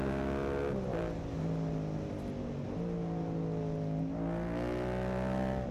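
Yamaha R7's parallel-twin engine running through an Akrapovic full carbon exhaust under riding load. The engine note drops about a second in, holds, climbs again from about four and a half seconds, and falls off near the end as the throttle is worked.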